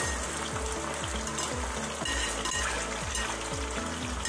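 A fresh batch of raw banana chip slices sizzling hard in hot oil, just dropped into the pot. A wire spider skimmer knocks and clinks against the metal pot several times as the slices are moved around, loudest a little past halfway.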